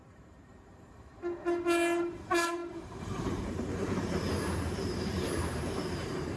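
A TransPennine Express train sounds its horn in two short blasts about one and a half seconds in. It then runs through the station at speed with a steady rush of wheels and bodywork going by.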